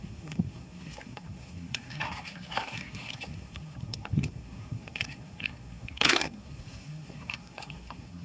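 Hands rummaging through wet grass and mud at the water's edge while picking snails: scattered small clicks and scrapes with rustling, and one louder short rustle or splash about two-thirds of the way through.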